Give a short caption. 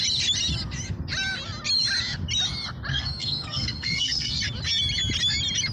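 A flock of gulls calling constantly, many high cries overlapping.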